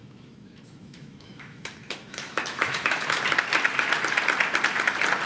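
Audience clapping: a few scattered claps, then swelling quickly into full, steady applause.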